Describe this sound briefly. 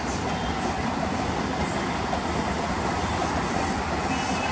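Express train approaching at speed.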